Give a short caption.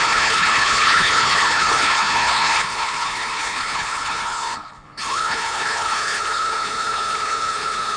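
Dual-action (DA) sander whining steadily as it is worked lightly over the copper-plated brass of a radiator shell near a lead-filled repair.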